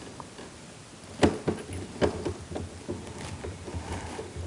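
Small screwdriver retightening the screws on an LCD projector's lamp module: a scattering of light clicks and taps, clearest from about one and a half seconds in.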